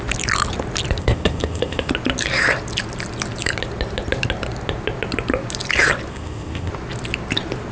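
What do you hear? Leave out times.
Close-up ASMR mouth sounds right at the microphone: a dense, irregular run of wet lip smacks and tongue clicks, like mimed eating and chewing.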